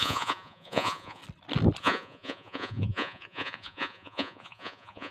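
A person biting into and chewing a crisp grasshopper rempeyek, a fried cracker studded with fried grasshoppers. A bite at the start, then a run of crunching chews, about three a second.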